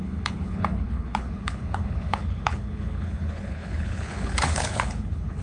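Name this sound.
RC controller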